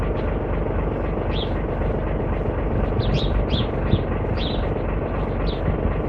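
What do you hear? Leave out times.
Wheel loader's diesel engine idling steadily.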